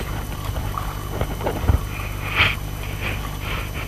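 Kayak paddle strokes splashing in choppy sea water, with short calls from seabirds around the cliffs over a steady low rumble.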